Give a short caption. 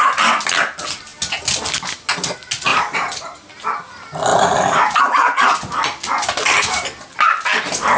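Small long-haired dog barking repeatedly in short, sharp barks.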